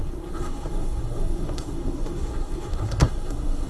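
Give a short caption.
Stylus writing by hand on a tablet: light scratches and a few faint taps, over a low steady hum.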